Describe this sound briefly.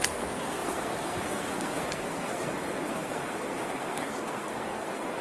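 Steady hiss of outdoor background noise.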